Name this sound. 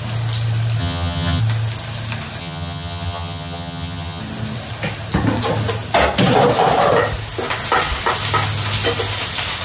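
frying food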